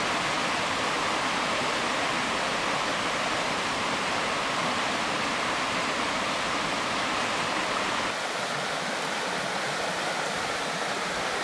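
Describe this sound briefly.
A mountain creek rushing steadily, a constant even noise of flowing water.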